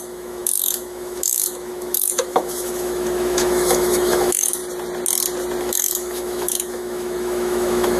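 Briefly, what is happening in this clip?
Ratchet-head torque wrench being worked on the castellated connecting rod nuts of a Farmall C engine, drawing them down to torque: a run of ratcheting strokes with pauses between them, over a steady hum.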